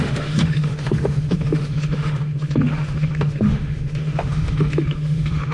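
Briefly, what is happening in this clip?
Boat engine idling with a steady low hum, while water sloshes and splashes at the hull as a small catshark is held by the tail in the water.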